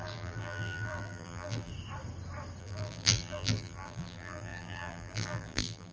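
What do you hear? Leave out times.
Plastic rattling and clicking of a banana-type wiper blade's adapter being worked onto the wiper arm's hook.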